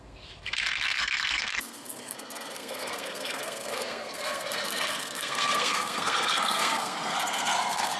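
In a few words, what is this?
spray can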